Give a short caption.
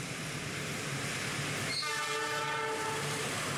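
Passenger train passing with its diesel locomotive's horn sounding.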